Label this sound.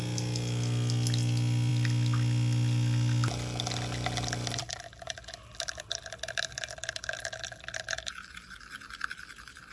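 coffee machine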